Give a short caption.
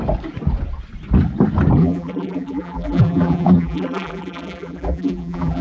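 Water lapping and sloshing against a boat's hull, with wind buffeting the microphone and a few low bumps.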